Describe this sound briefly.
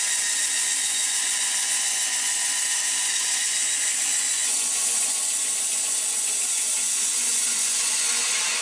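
Bandsaw running and cutting through a block of lime wood, a steady whirring drone with an even hiss.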